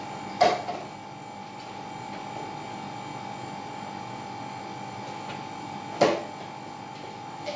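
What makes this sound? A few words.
jars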